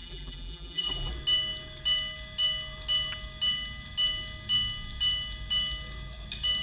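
Quarter-repeater pocket watch chiming the time on its steel gongs, its hammers striking about twice a second. Twelve single strikes sound the hour, then three quick double strikes sound the three quarters, for a quarter to one. Each strike leaves a bright ringing tone, over the faint whir of the repeater train.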